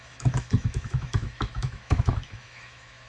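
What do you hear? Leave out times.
Typing on a computer keyboard: a password being keyed in as quick keystroke clicks in short irregular clusters, over a faint steady low hum.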